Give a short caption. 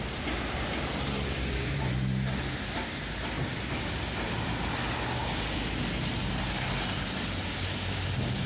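City traffic on a rain-wet street: steady tyre hiss on wet road with the low hum of passing vehicle engines.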